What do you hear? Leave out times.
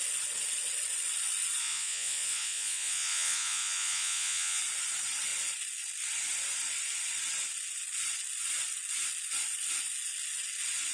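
High-speed dental handpiece running with a burr, grinding through the proximal contact of a typodont premolar.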